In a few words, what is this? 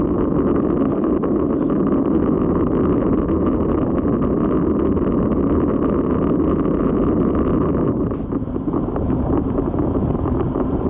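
wind noise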